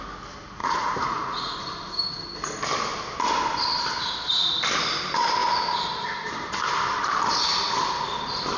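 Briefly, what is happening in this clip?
Pickleball rally.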